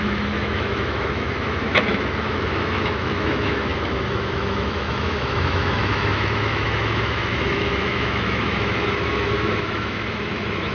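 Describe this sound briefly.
Diesel engines of farm tractors and a wheeled excavator running steadily.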